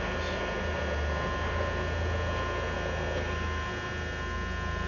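Alzmetal AB4SV gear-driven heavy-duty drill press running at a very low spindle speed: a steady, quiet, smooth hum with faint steady higher tones above it.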